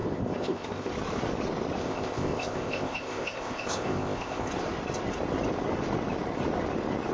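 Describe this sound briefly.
Tractor engine running steadily under load while it drives a hydraulic earth auger boring a hole in dry soil.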